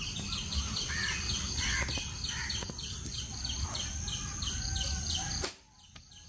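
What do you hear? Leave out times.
Birds calling.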